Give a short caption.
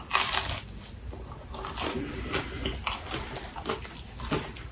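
Close-up sounds of a person eating spinach pizza.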